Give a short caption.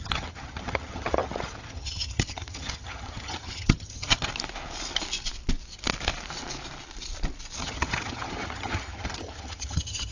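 Dyed gym chalk blocks crumbled and crushed by hand: dry, gritty crunching and crackling, with irregular sharp snaps as pieces break off.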